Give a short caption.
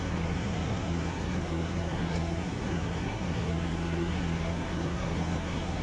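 Steady, unvarying hum of the Nissan truck's engine running to drive the hydraulic pump of the Socage truck-mounted boom lift while the boom raises the basket.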